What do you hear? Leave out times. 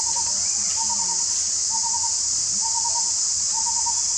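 Steady high-pitched insect drone of forest insects.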